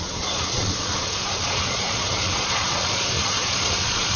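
Masala paste of onion, tomato, ginger-garlic and ground spices sizzling steadily in oil in a nonstick frying pan as it is fried down (bhuna). The sizzle grows slowly louder, then cuts off abruptly near the end.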